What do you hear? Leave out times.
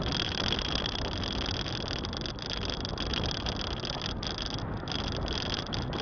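Wind and road noise from a moving car, with its engine running underneath.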